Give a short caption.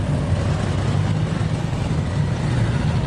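A steady stream of motorcycles and motor trikes riding past one after another, their engines running continuously as the column files by.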